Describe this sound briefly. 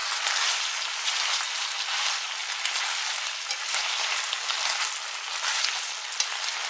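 Chicken wings sizzling in a frying pan in a thin glaze of soy sauce, sake, sugar and honey.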